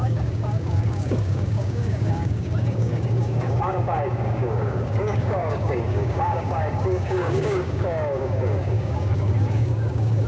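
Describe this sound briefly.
Stock car engines running at low speed, a steady drone, with people's voices faintly over it.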